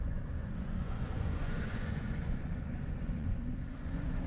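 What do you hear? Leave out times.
Steady low rumble of road and engine noise inside a moving vehicle's cabin.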